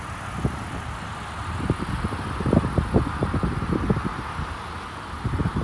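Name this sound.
wind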